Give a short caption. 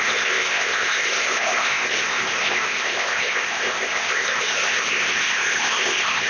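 Water running and trickling steadily in a fish-rearing pool.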